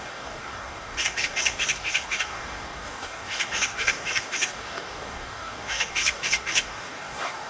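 A bird calling in three bursts of quick, harsh, evenly spaced notes, over a steady outdoor background hiss, with one brief whoosh near the end.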